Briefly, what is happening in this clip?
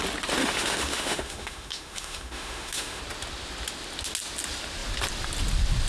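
Dry sticks snapping as firewood is broken by hand, sharp single cracks at irregular intervals.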